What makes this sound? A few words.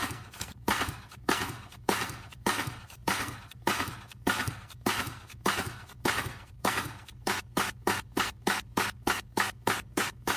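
gunshot sound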